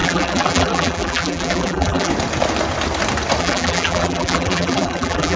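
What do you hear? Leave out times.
Fishing boat's engine running steadily under a dense, even hiss.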